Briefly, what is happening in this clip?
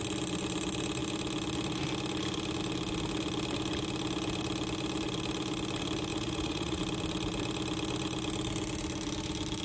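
Small homemade laminar-flow Stirling engine running steadily on the heat of an alcohol lamp: a fast, even mechanical running sound that keeps a constant pace.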